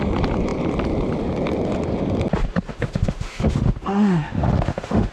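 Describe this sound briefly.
Steady rush of a camp stove's flame under a cooking pot, with a few metal clinks of the pot, lid and spoon.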